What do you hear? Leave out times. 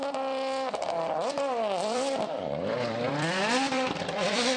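Rally car engines at full throttle, the revs climbing and dropping again and again through quick gear changes as the cars pass.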